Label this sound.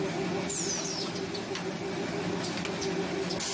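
packing machine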